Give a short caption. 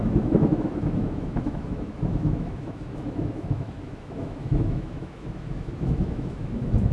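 A thunderclap: a sudden crack.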